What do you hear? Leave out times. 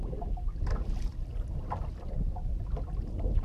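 Wind noise on the microphone and water slapping against the hull of a stationary fishing boat, with scattered small knocks.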